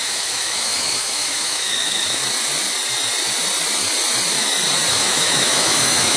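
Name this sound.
RC helicopter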